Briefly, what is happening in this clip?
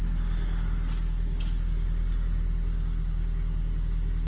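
Car engine idling steadily, a low even hum.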